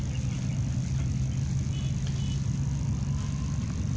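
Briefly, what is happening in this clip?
A steady low motor hum.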